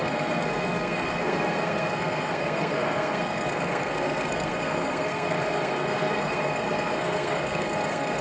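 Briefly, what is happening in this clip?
Metal lathe running.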